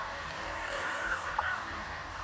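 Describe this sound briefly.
Street ambience with a car driving slowly past close by, its low engine and tyre rumble swelling and fading.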